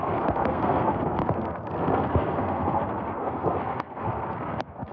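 Hail pelting down in a dense, steady rattle of impacts, with a handful of louder single hits standing out.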